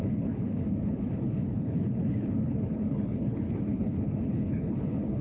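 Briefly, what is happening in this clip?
Airbus A320 cabin noise heard from a window seat during descent: the engines and the air rushing past the fuselage make a steady, dense low rumble.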